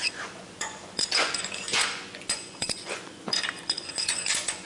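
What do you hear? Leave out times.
Steel engine pushrods clinking against each other and a metal rack as they are handled: a scatter of light metallic clicks, each with a short high ring.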